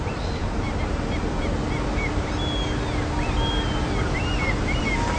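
Outdoor dockside ambience: a steady low background rumble with many short bird chirps throughout, and a faint steady hum that stops near the end.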